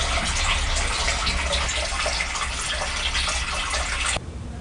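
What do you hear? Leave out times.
Water running and spattering in a small tiled bathroom: a steady hiss of falling drops.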